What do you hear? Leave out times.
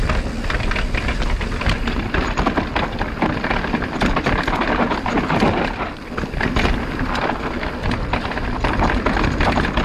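Mountain e-bike riding fast down a dirt singletrack: knobby tyres crunching over dirt and loose gravel, the bike rattling and clattering over bumps, with wind rushing over the microphone.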